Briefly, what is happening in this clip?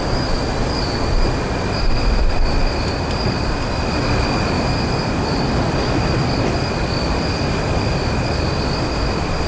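Night-time chorus of crickets chirring steadily at two pitches.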